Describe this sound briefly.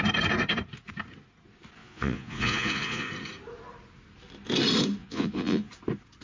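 Steel parts of a homemade roller tool handled on a wooden workbench: irregular clinks, knocks and scraping of metal on metal and wood.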